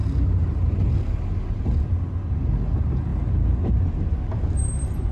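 Open-top Maruti Gypsy safari jeep driving on a rough dirt forest track: a steady low engine and road rumble with a few faint knocks and rattles from the body. The sound stops abruptly near the end.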